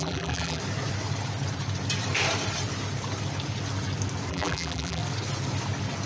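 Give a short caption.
A metal slotted spoon stirring chicken curry in an aluminium pot.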